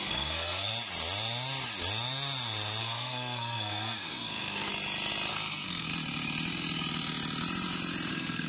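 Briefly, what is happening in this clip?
Large two-stroke chainsaw cutting into a hardwood mahogany trunk, running at high revs with its pitch sagging and recovering again and again as the chain bites and the load changes.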